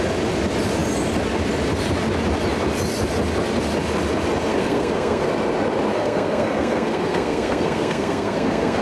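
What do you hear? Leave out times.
Freight train of tank cars and autorack cars rolling steadily past: continuous rumble and rattle of steel wheels on the rails, with a few sharp clicks along the way.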